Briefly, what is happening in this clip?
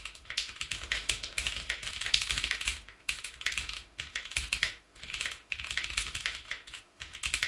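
Fast touch-typing on a Monsgeek M1 aluminium-cased mechanical keyboard with no foam inside, stock Gateron Pro Yellow linear switches, lubed stabilisers and GMK keycaps.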